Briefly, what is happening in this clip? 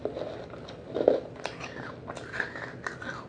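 Biting and chewing of pieces of a wet local clay pot.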